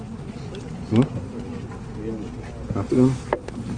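Low murmur of a gathered crowd talking among themselves, with a few short snatches of nearby voices.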